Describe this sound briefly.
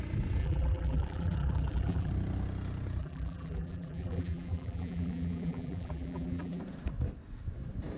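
Jeep Wrangler's engine running at low revs while crawling over rock, the revs rising and falling with the throttle.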